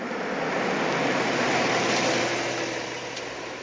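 A car pulling into a driveway, its engine and tyres swelling over the first two seconds and then fading, over a low steady hum.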